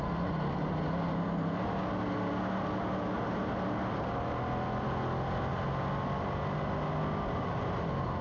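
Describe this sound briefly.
Sportsman dirt modified race car's V8 engine heard from inside the cockpit at race speed.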